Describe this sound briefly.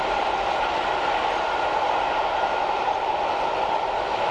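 Passenger coaches rolling past on the rails behind a steam locomotive, a continuous rumble of wheels on track.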